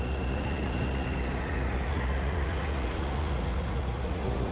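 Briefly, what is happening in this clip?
Steady wind and road noise from a bike moving through street traffic, with a low engine rumble and passing vehicles. A few high steady tones come and go over it.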